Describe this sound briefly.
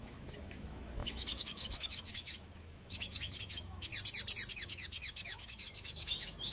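A sogon songbird singing.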